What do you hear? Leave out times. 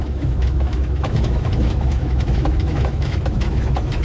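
Off-road vehicle's engine running as it drives along a rough dirt track, heard from inside the open cab, with frequent knocks and rattles from the body and frame over the bumps.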